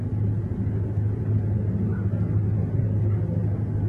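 Steady low hum over a rumbling noise bed, with no speech.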